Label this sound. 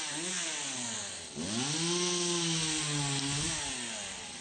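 chainsaw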